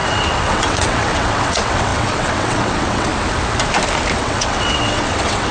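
Rubber window run channel being pressed and snapped into a pickup's door frame by hand. It gives a few sharp clicks about two seconds apart, the loudest near the end, over a steady low background hum.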